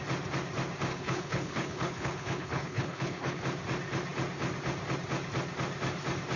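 High-speed lamination stamping line running, with its S-loop strip straightener feeding coil steel. There is a fast, even beat of about five strokes a second over a steady low machine hum.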